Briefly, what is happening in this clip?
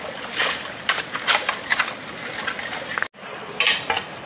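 Water trickling.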